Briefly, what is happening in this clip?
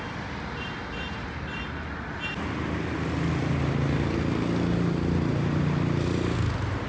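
Road traffic, a steady hum of passing cars.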